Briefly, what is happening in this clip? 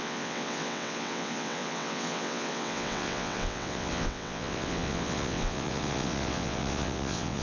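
Loud, steady rushing of surf breaking and washing up a sandy beach, with wind on the microphone.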